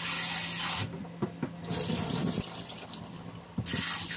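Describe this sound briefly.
Kitchen tap spraying into a clay pot as rice is rinsed and swirled by hand.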